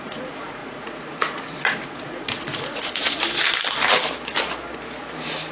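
Foil trading-card pack wrappers crinkling as cards are handled and packs opened: two sharp clicks about a second in, then a longer burst of crinkling through the middle.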